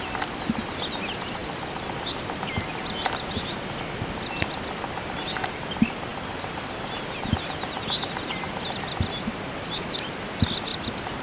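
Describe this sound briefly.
Songbirds chirping and trilling: many short high calls and quick trills scattered throughout, over a steady faint hiss, with occasional soft low thumps.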